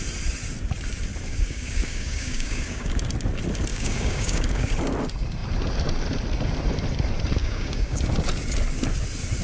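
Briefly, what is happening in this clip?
Mountain bike riding fast down dirt singletrack: wind buffeting the camera microphone over the rumble of knobbly tyres on dirt, with a constant fine clatter from the bike over rough ground.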